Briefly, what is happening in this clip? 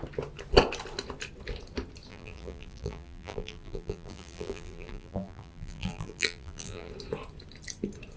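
Close-miked eating sounds around a thick slab of raw salmon sashimi: scattered soft wet smacks and mouth clicks.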